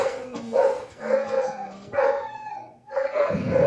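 Dogs barking over and over, a string of short barks one after another with hardly a pause.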